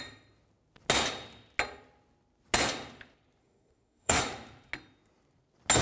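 Steel hammer striking a second hammer held against a Honda Pilot front wheel hub to drive the hub out of its wheel bearing in the steering knuckle. About seven sharp metal-on-metal blows with a ringing tail, roughly a second apart, two of them close together near the end as the hub breaks free.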